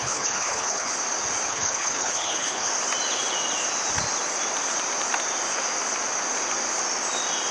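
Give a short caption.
Steady high-pitched drone of insects, with a few faint bird chirps scattered through it.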